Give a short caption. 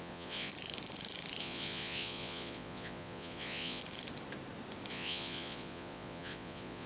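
Edgar Sealey Flocast fixed-spool reel (a J.W. Young's Ambidex variant with worm-drive gearing) being wound by hand: its mechanism gives a fast, fine ticking whirr in four bursts.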